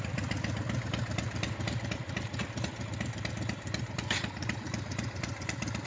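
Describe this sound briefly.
S&S 117ci V-twin engine of a Big Dog chopper idling with an uneven pulsing beat.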